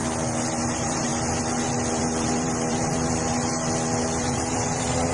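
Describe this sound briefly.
Beechcraft King Air F90's twin Pratt & Whitney PT6A turboprops and propellers running on the ground shortly after a cold-weather start: a steady turbine whine over propeller drone.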